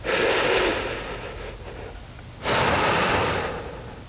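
A man taking two long, audible breaths, the second starting near the three-second mark, while holding a core and hip-flexor exercise.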